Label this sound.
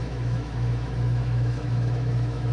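motor hum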